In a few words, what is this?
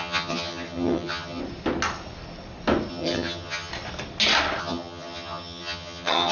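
wok and spatula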